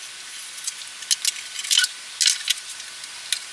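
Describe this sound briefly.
Masking tape being pulled off the roll and pressed along a guitar neck: scattered faint crackles and ticks.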